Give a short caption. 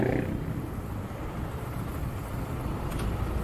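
Road traffic heard from a moving motorcycle.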